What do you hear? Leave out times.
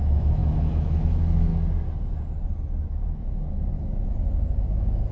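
Temsa Safir Plus coach's diesel engine running under load, heard from inside the passenger cabin. Its low rumble swells and eases several times as the coach pulls away and changes speed, with a faint high whine rising and falling over it.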